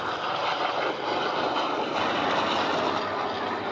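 Large radial piston engines of flying warbirds, a Douglas Skyraider and a Vought F4U-7 Corsair, running steadily as they pass.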